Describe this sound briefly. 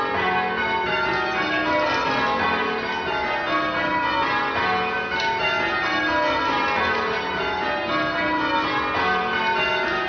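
Church tower bells being rung full-circle by a band pulling the ropes, in a change-ringing sequence. The bells strike one after another in repeating rows that step down in pitch from the highest bell to the lowest.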